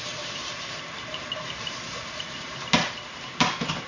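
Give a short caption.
Steady hiss of potatoes frying in a skillet on the stove.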